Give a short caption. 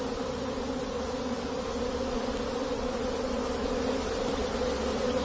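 Steady buzz of a great many honeybees flying around busy hive entrances.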